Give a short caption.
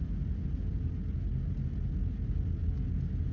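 Steady low rumble inside the cabin of an Airbus A350-900 taxiing on the ground, with a few faint clicks.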